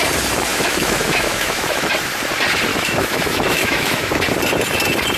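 Steady rushing background noise with a few short, light clinks and clicks of a round metal pizza pan being handled with a pan gripper as it is carried and tipped onto a board.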